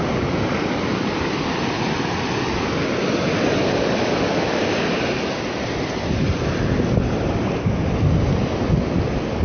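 Shallow surf washing in over the sand, with wind rumbling on the microphone, gustier in the second half.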